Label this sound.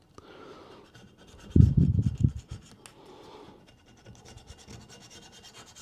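razor blade scraping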